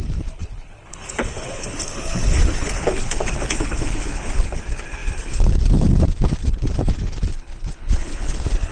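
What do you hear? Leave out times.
Wind buffeting the microphone of a camera on a moving golf cart.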